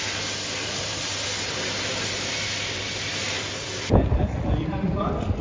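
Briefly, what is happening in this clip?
Electric hand dryer blowing: a loud, steady rushing hiss over a low hum.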